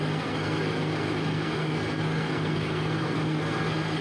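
Yamaha VX 110 jet ski's four-stroke four-cylinder engine running at a steady speed under load, its jet pump churning the water. The engine is running well, with its saltwater-clogged cooling and exhaust passages cleaned out and no longer overheating.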